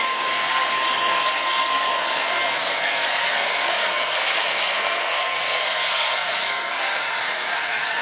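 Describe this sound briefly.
RC scale model helicopter running steadily as it lifts off and hovers low: a continuous rush of rotor-blade noise with a steady motor whine, the sound swelling and shifting as the helicopter moves in the hover.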